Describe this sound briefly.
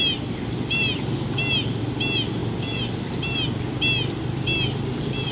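Birds calling over a steady background hiss.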